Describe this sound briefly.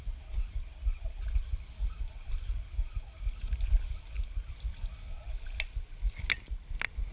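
Steady low rumble of handling and wind noise on a chest-mounted camera while an angler works a spinning rod and reel.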